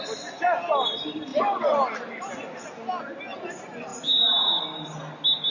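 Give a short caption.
Voices calling out and talking in a large, echoing hall.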